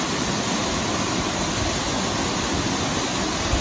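Steady rushing of Aguasabon Falls, a tall waterfall pouring into a rock gorge.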